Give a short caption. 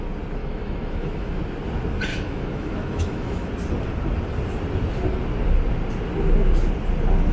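Subway train running through a tunnel, heard from inside the car.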